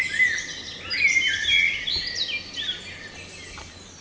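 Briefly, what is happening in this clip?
Several songbirds singing at once, their phrases overlapping, with long runs of quick, repeated short notes.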